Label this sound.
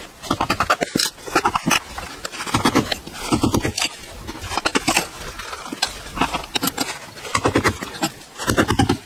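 mallet and chisel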